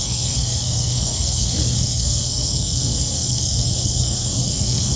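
Steady high-pitched drone of insects, crickets, in an outdoor chorus, even and unbroken, over a low steady rumble.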